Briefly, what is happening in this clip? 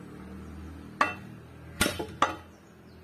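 Iron hoe blade clanking as it is knocked down onto its new wooden handle against a wooden block.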